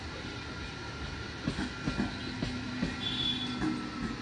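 Electric suburban local train (EMU) passing close by: steel wheels clacking irregularly over rail joints above a steady running rumble, with a steady high whine and a short higher squeal about three seconds in.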